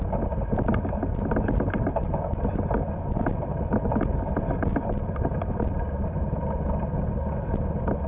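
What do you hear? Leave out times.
Golf cart driving over grass.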